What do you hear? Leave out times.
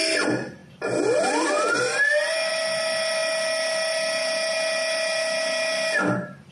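Brushless motors of TD30-E ducted underwater thrusters running out of water under remote joystick control: a rising whine as the propellers spin up, settling into a steady high hum.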